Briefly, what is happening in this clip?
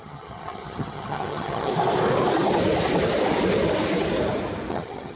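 Newag Impuls II electric multiple unit passing close at speed: a rush of wheel and air noise that swells with a few sharp clicks as it nears, is loudest as the train goes by.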